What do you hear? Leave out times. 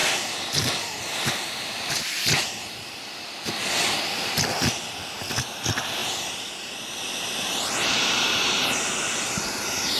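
Shark vacuum's crevice tool, on the bare hose, sucking up rubber pencil-top erasers from shag carpet.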